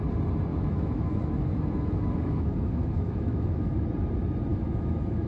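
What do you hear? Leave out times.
Airbus A320 cabin noise: a loud, steady low drone of engines and airflow.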